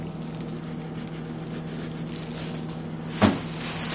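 A steady low hum, with one short, sharp sniff about three and a half seconds in as someone smells freezer-stored knee sleeves.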